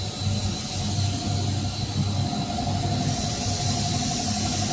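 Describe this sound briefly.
PE pipe extrusion line running: the motors and pumps give a steady hum with a constant high tone and a hiss that swells at times.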